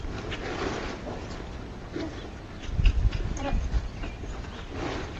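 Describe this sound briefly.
Plastic tarp rustling and crinkling in short bursts as it is drawn over a yearling colt's head and back.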